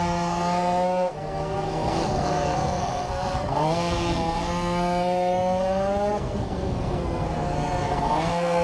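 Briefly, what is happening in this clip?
Onboard sound of a racing motorcycle engine at full effort, its pitch climbing and falling again and again as it accelerates and eases off through the corners.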